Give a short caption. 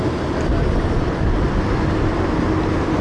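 Steady wind buffeting on the microphone and road rumble from a bicycle riding along a street, cutting in after a moment of silence.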